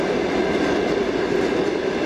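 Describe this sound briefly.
A TEP70 diesel locomotive passing at the head of a long passenger train.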